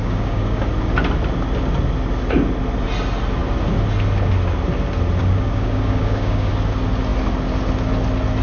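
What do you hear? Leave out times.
Heavy diesel machinery running steadily, with scattered clanks and rattles of scrap metal as a grapple works the pile.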